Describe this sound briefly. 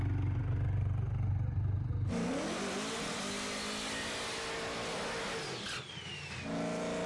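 A steady low rumble.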